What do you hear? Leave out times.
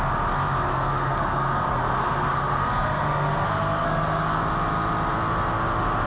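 A 305 sprint car's V8 engine running hard at speed, heard from inside the cockpit: a loud, steady engine note that rises and dips slightly with the throttle.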